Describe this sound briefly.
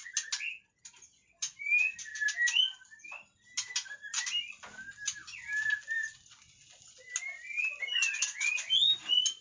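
White-rumped shama (murai batu) singing.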